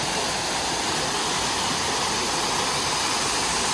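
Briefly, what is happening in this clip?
Steady rushing of a small waterfall pouring down a rock face into a pool, an even noise of falling water with no distinct events.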